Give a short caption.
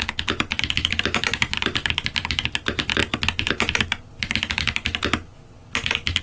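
Fast typing on a Cyberboard custom mechanical keyboard with lubed Holy Panda tactile switches, an aluminium plate and GMK Laser keycaps: a dense stream of keystrokes in runs broken by brief pauses.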